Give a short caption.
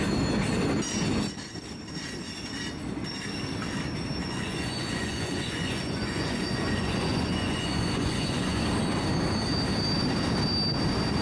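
Freight train passing at close range.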